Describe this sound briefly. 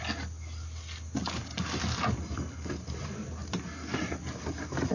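Scattered faint clicks and knocks from hands working wire and small tools.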